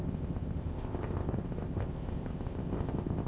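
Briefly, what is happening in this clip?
Darjeeling Mail express train running at speed, heard from on board: a loud, steady rumble of wheels on the rails mixed with rushing wind and scattered clicks.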